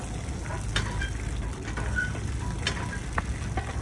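Hand-lever street water pump being worked: a steady splashing hiss of water with a few sharp knocks from the pump mechanism, about one, three and three and a half seconds in.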